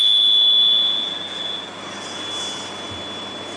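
Ching, Thai finger cymbals, struck once, ringing as one high clear tone that is loudest for about a second and fades away over about two seconds.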